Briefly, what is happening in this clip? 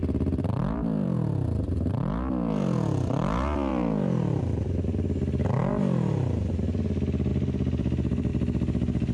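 Kawasaki Ninja 400's parallel-twin engine through an M4 full-system exhaust, revved in a quick series of throttle blips.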